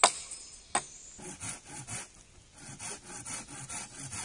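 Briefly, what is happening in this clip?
Axe chopping into a fallen branch: a few separate knocks.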